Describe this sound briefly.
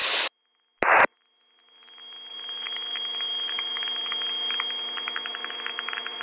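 Aircraft VHF radio heard through the intercom, cutting in and out as the squelch opens and closes.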